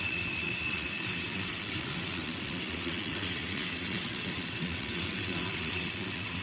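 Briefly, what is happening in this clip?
Freight train of covered hopper cars rolling steadily past, its steel wheels rumbling and clattering on the rails.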